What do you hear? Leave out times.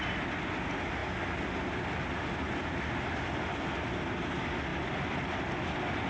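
Class 50 diesel locomotive's English Electric 16-cylinder engine running as it draws a passenger train into the platform, growing louder as it approaches.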